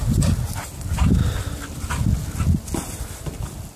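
Pit bull giving several short, low grunts and huffs as it plays.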